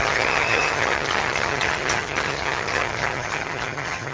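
Audience applauding: many hands clapping in a steady patter that eases slightly toward the end.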